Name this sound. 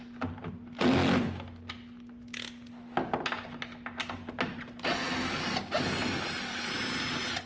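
cordless drill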